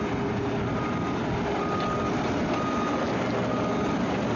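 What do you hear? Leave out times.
John Deere 328 skid steer loader's 82 hp turbo diesel running hard as the machine digs and drives, its engine note dipping now and then.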